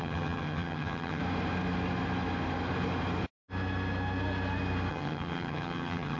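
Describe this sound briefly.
Diesel tractor engine running steadily.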